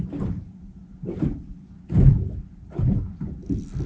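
Irregular thumps and knocks in an aluminum jon boat, about six in four seconds, over a faint steady hum.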